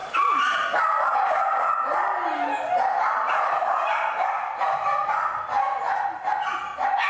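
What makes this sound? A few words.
dogs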